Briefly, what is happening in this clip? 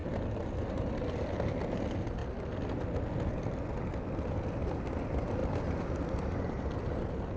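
Steady city street noise: a continuous low traffic rumble with no distinct events.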